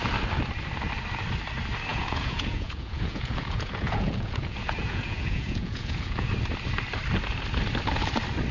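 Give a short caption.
A mountain bike riding over a dirt singletrack, with constant wind buffeting the microphone. Tyres run over dirt and dry leaves, and the bike rattles with short knocks over bumps.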